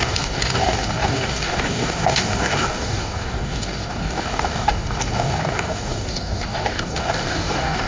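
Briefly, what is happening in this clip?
Water trickling steadily.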